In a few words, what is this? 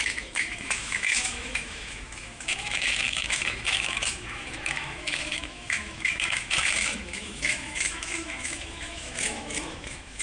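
cat chewing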